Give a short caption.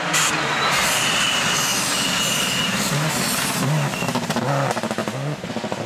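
Subaru Impreza rally cars' turbocharged flat-four engines revving hard at full throttle, the pitch climbing and dropping back through gear changes as they brake into and power out of a corner, with tyre hiss on a wet road.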